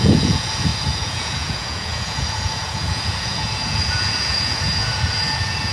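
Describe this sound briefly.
Double-stack intermodal freight train rolling past.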